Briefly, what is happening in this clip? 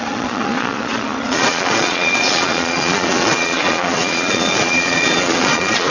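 Machinery of an automated car body-welding line.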